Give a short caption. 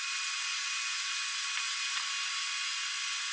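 Delta table saw running through a crosscut on a plywood sled: a steady, thin, high motor whine with no low rumble, cutting in and out abruptly.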